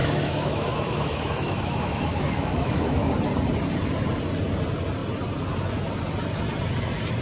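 A steady, low engine drone with a noisy rumble that holds evenly throughout, from a motor running some way off.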